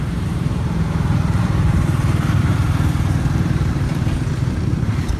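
A motor vehicle's engine running and passing: a low, rapidly pulsing rumble that swells about two seconds in and eases off toward the end.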